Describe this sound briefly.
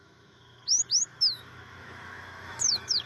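Pleci buxtomi white-eye singing.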